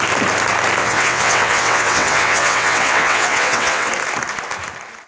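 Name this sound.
audience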